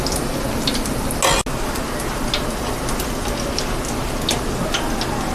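Battered green chilli pakoras deep-frying in hot ghee: a steady sizzle with scattered crackling pops, and one brief louder burst about a second in.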